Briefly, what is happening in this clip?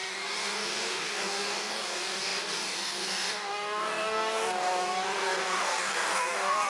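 Several racing kart engines running on the track, overlapping, their pitch rising and falling again and again as the karts pass and change speed.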